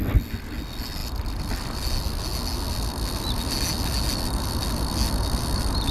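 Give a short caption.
Fixed-spool spinning reel working as a hooked carp is played on a bent rod: a steady mechanical sound from the reel's drag and gears.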